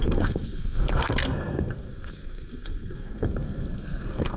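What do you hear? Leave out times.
Underwater sound picked up through an action camera's waterproof housing: a constant water rush with many irregular clicks and knocks from the freediver's movement and gear during a descent.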